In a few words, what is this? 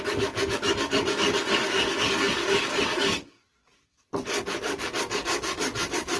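sanding block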